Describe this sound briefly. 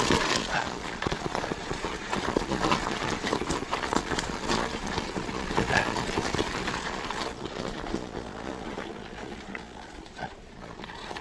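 Cube Stereo Hybrid e-mountain bike ridden over a rough trail: a steady rush of tyres on dirt and stones with constant small rattles and knocks from the bike.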